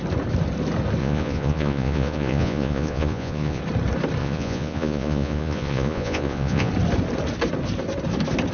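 Open golf cart driving over a rough sandy, stony track: a steady low rumble of the wheels and wind, with sharp rattles and clicks from bumps that come more often in the second half.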